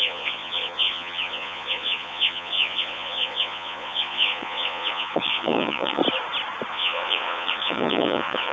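Small birds chirping steadily in quick, short notes. Two short bursts of crackling, about five and a half and seven and a half seconds in, as a white stork pokes at the sticks of its nest.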